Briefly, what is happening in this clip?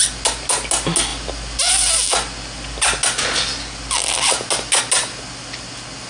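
A Spanish water dog puppy playing at a person's hand: a scattered series of sharp clicks and short scuffling noises.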